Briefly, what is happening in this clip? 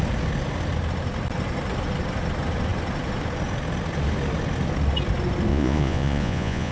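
Steady low rumble of idling and passing vehicles.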